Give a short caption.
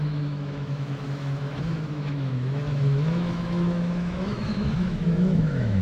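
Mini jet boat's engine running hard on the river, the pitch climbing and dropping as it revs.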